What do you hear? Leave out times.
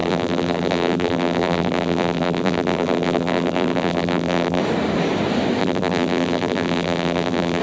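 R68 subway train pulling out of an underground station.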